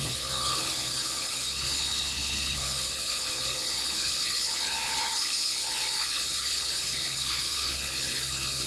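Table saw ripping a strip of sapele along the fence, the blade cutting steadily through the wood under load.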